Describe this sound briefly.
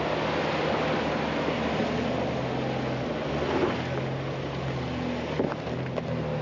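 Jeep Wrangler JK engine running low and steady as it crawls slowly over a rocky dirt trail, under a constant rushing hiss.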